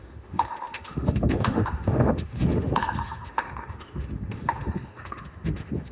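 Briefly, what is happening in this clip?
Pickleball paddles striking the plastic ball in a singles rally.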